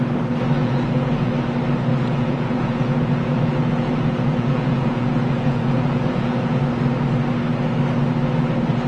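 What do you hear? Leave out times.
A steady low mechanical hum, like a motor running.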